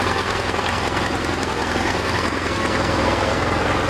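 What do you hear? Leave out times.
BMW R1150RT's boxer twin idling steadily. Its throttle bodies have worn shafts, which keep the idle from being set right.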